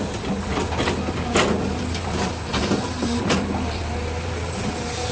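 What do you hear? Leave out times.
Rocks and clods of dirt clattering into a steel dump truck bed as a Caterpillar 320 excavator empties its bucket.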